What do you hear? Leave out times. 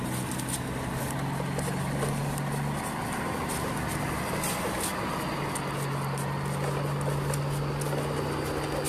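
A convoy of plastic toy dump trucks rolling and rattling over stone paving, with a steady low hum running under the noise.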